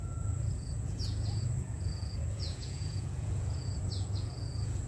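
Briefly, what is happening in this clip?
Outdoor rural ambience.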